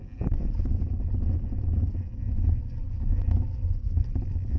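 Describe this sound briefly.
Wind buffeting an action camera's microphone as a Kellys Eraser 90 mountain bike descends a dirt forest trail, a heavy steady rumble over tyre noise on the dry, leaf-strewn ground. Scattered knocks and rattles come from the bike jolting over bumps, and the rumble dips briefly a few times.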